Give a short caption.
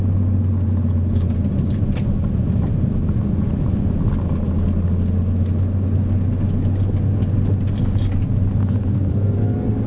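Mini Cooper John Cooper Works engine, tuned to 245 CV, heard from inside the cabin, running at a steady cruise with road noise.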